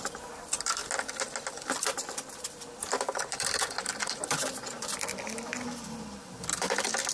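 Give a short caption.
Screwdriver driving screws into a printer's plastic frame to fasten the service-station unit, with irregular small clicks and ticks of the bit and the plastic parts being handled.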